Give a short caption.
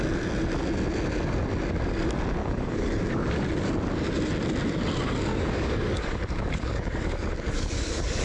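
Wind rushing over the microphone, mixed with urethane longboard wheels rolling on asphalt, during a fast downhill skateboard run.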